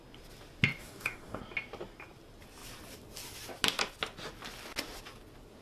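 Kitchen handling sounds as croissant dough is worked with a wooden rolling pin and then folded and lifted by hand. There are a few sharp knocks a little over half a second in, then a stretch of rustling and soft knocks.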